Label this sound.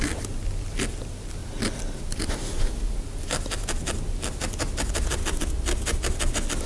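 felting needle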